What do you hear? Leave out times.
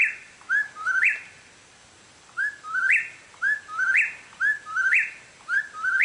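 A bird calling over and over.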